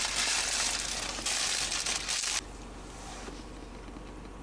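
Food packaging crinkling and rustling as a treat is handled, in uneven bursts, stopping suddenly about two and a half seconds in.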